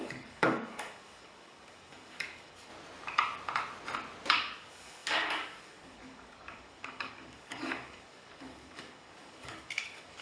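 Plywood push-block parts being handled and set down on a plywood board, giving scattered light wooden knocks and rubs, with small clinks of steel bolts and washers being picked up. The sharpest knock comes about four and a half seconds in.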